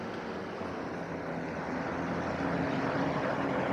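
A motor vehicle's engine running with road noise, growing gradually louder as it comes closer.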